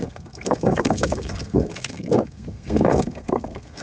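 Irregular splashing and knocking on a wet plastic kayak deck, in noisy bursts about a second apart, the loudest about three seconds in.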